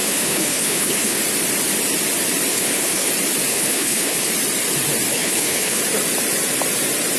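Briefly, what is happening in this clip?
River water rushing over rocks: a steady, even hiss of flowing water.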